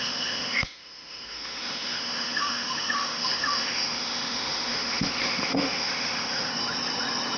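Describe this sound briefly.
Ruike Criterion M61-G multi-tool's implements being opened and closed, giving many small metallic clicks and four loud sharp snaps. Crickets chirp steadily underneath.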